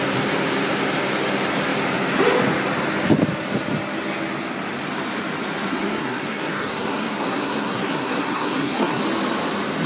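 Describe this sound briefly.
Honda K20A 2.0-litre i-VTEC DOHC four-cylinder petrol engine running.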